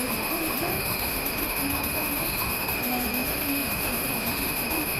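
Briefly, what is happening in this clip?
Night-time chorus of crickets, several steady high-pitched trills at different pitches running together, the highest one pulsing rapidly.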